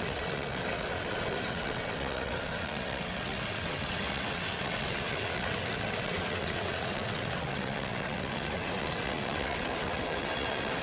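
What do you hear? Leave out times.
Freight cars (boxcars, a loaded centerbeam lumber flatcar and tank cars) rolling past close by: a loud, steady rumble of steel wheels on rail with fine rapid clicking as the wheels cross rail joints, and faint high ringing tones above it.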